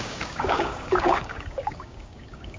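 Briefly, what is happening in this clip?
Water splashing in irregular bursts as a hooked Arctic char thrashes at the surface beside a landing net.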